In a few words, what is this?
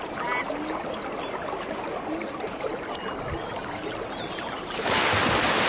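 river rapids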